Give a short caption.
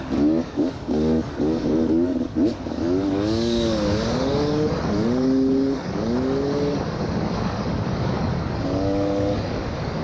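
Enduro motorcycle engine revving up and down again and again as the rider works the throttle.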